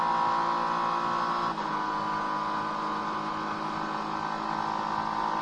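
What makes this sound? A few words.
race car engine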